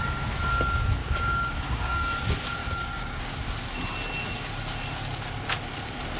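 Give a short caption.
Concrete mixer truck running, its diesel engine a steady low rumble as it discharges down the chute.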